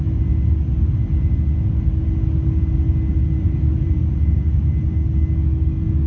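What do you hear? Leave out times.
Cabin noise of a Boeing 747 climbing after takeoff: a steady deep rumble from its GE jet engines and airflow.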